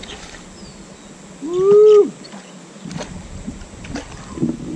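A man's single drawn-out hoot, about one and a half seconds in, lasting about half a second and rising then falling in pitch. Faint clicks can be heard around it.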